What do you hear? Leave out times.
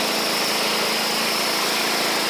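1979 Roper 8 hp lawn tractor's engine running steadily as the tractor drives through snow.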